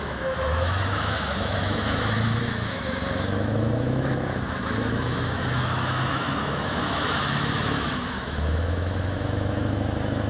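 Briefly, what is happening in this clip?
Scania R730's V8 diesel truck engine running loud and revving up and down several times as the tractor unit circles.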